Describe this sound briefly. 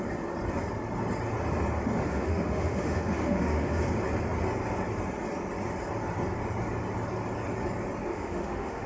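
Running noise heard inside the saloon of a Keihan 600 series train in motion.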